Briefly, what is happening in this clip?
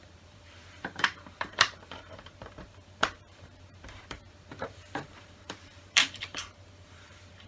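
Plastic LEGO pieces clicking and tapping as they are handled, set down on the table and pressed together, in scattered irregular clicks.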